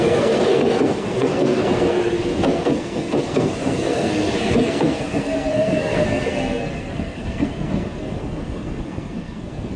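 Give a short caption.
A train passing close by.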